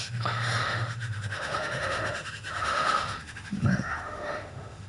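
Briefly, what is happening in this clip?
2B graphite pencil shading on paper.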